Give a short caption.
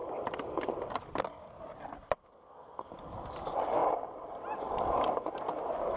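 Skateboard wheels rolling on smooth concrete, a continuous rumble that swells and fades as the board picks up and loses speed through the transitions, with frequent sharp clicks and knocks from the board.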